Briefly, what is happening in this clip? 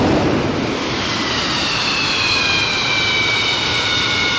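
MiG-23BN's jet engine, a Tumansky R-29B-300 turbojet, running on a ground test run.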